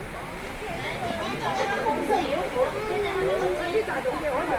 Imperor Secretary Gradens, Suzhou, general ambients and tour guides with megaphones